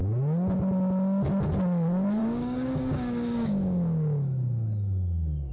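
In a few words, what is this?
car engine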